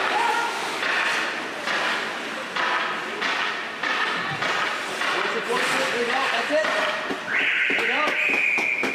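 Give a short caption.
Voices of players and spectators calling out in a rink, with scattered knocks and clacks of sticks on ice.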